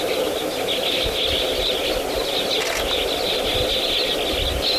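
A dove held in a heron's bill flapping its wings in short bursts: once at the start, once a little past the middle, and once near the end. Between the bursts there is a steady background chirring.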